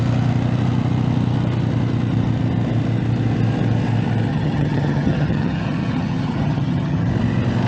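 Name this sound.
ATV engine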